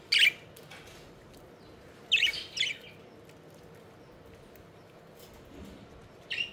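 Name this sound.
budgie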